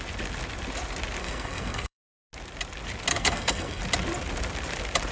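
Inside a car's cabin while driving over a gravel road: a steady low rumble of engine and tyres, with scattered sharp ticks in the second half. The sound drops out completely for about half a second around two seconds in.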